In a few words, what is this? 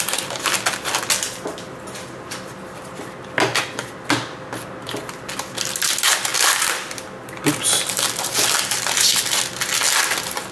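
card pack wrapper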